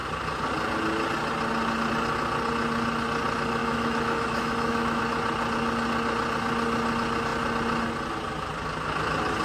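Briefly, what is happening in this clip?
Heavy engine running steadily at idle, a dubbed-in engine sound rather than anything from the hand-pushed plastic toys.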